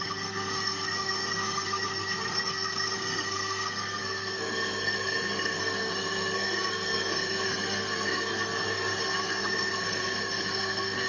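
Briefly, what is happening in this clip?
Metal lathe turning the outside diameter of an aluminium disc with a triangular carbide insert: a steady machine whine with the hiss of the cut.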